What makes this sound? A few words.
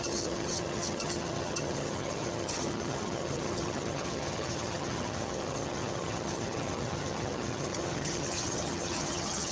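oil draining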